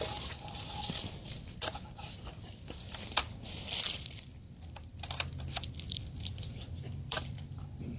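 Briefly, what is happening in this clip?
Phone being handled and set down against clothing: rustling and scraping fabric, with several sharp clicks and knocks spread through.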